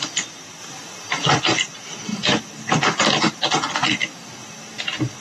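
Computer keyboard typing: faint keystroke clicks in short, irregular runs as a word is typed.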